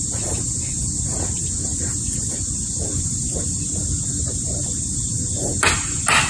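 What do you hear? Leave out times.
Sledgehammer or axe poll striking a felling wedge driven into the cut at the base of a dead tree.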